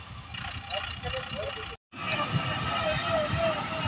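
Diesel engine of a loaded Eicher tipper truck running in deep loose fly ash, with voices over it. The sound cuts out for a moment about halfway through.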